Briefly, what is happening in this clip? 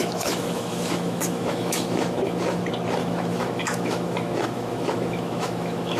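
Close-up chewing of a mouthful of vinegar-cured mackerel wrapped in raw onion.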